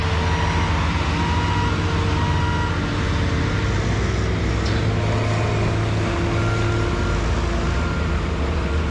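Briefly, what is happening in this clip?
Heavy vehicle engine running steadily while a reversing alarm beeps on and off.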